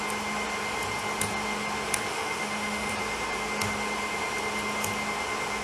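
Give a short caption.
Steady fan-like whir with a constant low hum.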